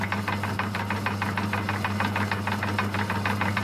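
Myford lathe running: a steady motor hum with a rapid, even ticking from the drive, about seven ticks a second.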